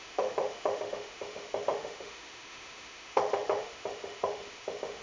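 Marker writing on a whiteboard: short strokes of the marker tip in two runs, with a pause of about a second between them.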